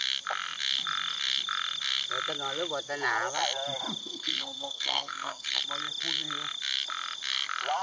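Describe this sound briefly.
Night chorus of frogs.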